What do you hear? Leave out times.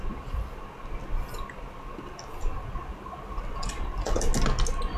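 Computer keyboard keystrokes and mouse clicks: a few scattered clicks.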